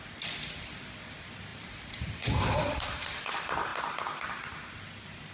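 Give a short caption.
Kendo sparring: bamboo shinai clacking together in quick strings of sharp cracks, with loud drawn-out kiai shouts and stamping thuds on the wooden floor. It comes in three flurries.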